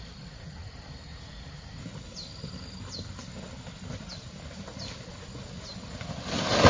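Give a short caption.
Steady high-pitched drone of insects in the background.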